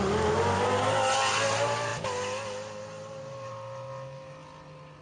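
GT race car accelerating hard from the start line, its engine rising in pitch through about two seconds. It then breaks off suddenly, and a steadier engine note grows fainter as the car draws away up the road.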